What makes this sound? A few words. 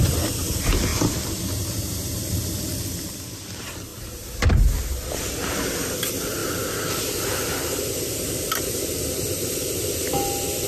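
frying food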